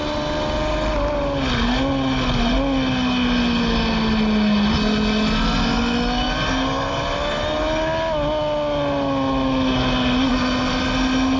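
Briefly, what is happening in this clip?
Onboard sound of a Formula Gloria single-seater's 1000 cc Yamaha motorcycle engine running hard around the circuit. The engine note climbs and falls with throttle and gear changes.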